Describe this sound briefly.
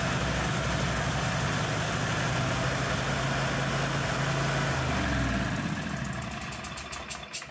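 Kohler SV710 Courage 20 hp V-twin on a riding mower, cold-started on the key with the choke fully engaged.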